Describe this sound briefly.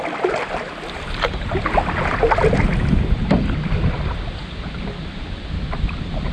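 A canoe being paddled across a lake: paddle strokes splash and water laps against the hull.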